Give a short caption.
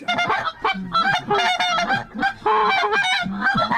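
Canada goose calls blown hard and fast by hunters, a rapid run of honks and clucks.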